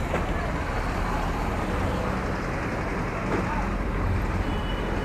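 Motorcycle engine running steadily under general street traffic noise.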